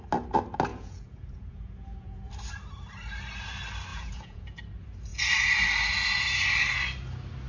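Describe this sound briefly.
A slime-filled rubber balloon being squeezed.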